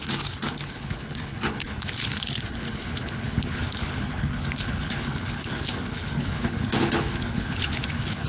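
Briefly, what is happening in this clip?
Small wood-burning tent stove burning, with irregular small crackles and clicks over a steady low rumble.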